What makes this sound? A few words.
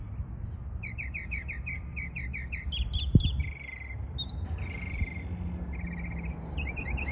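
mockingbird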